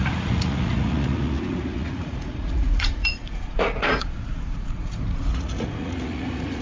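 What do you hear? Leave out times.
Scattered sharp metallic clinks and knocks over a low, steady hum.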